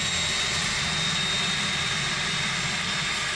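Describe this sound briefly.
Voron 2.4 R2 3D printer running.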